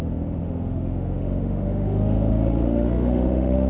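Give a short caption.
BMW R nineT Scrambler's boxer twin running through an Akrapovic exhaust as the bike pulls away and rides on. The engine pitch climbs and drops back at each upshift, levels off while cruising.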